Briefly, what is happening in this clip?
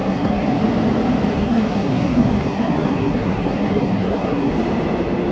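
Donghae Line electric commuter trains.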